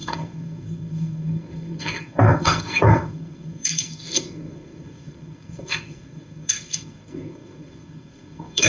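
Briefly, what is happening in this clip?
Metal teaspoons clinking and scraping against a bowl and each other while scooping crumbled cheese filling.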